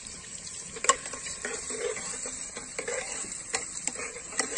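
A metal spoon stirring chopped onions frying in oil in an aluminium pressure-cooker pot, clinking and scraping against the pot over a faint sizzle. One sharp metal clank about a second in, then a few lighter clinks near the end.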